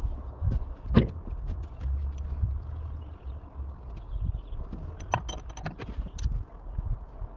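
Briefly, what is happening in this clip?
Scattered metallic clinks and knocks at irregular intervals as rocker arms and pushrods are unbolted and lifted off the cylinder head of a Dodge 318 V8, over a low steady rumble.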